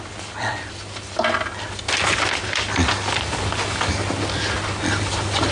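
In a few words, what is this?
audience laughter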